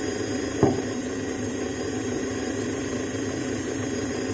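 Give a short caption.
Electric stand mixer running steadily with a high motor whine, its beater churning a soft butter-and-egg batter in a steel bowl.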